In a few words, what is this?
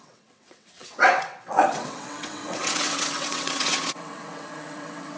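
paper shredder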